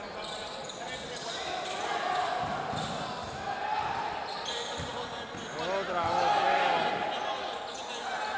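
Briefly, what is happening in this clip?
A basketball game in a large, echoing gym: the ball bounces and dribbles on the court while players and spectators call out.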